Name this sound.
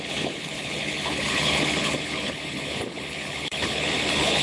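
crane engine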